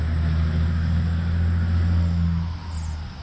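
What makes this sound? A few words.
machine hum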